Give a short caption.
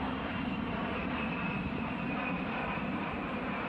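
Two A-10 Thunderbolt II (Warthog) jets flying past, their twin TF34 turbofan engines giving a high whine over a steady rumble. The whine rises in pitch as the jets approach.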